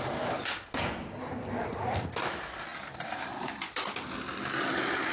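Skateboard wheels rolling on concrete and paving, with sharp clacks of the board hitting the ground during tricks: one about a second in, one midway, and a cluster near four seconds in.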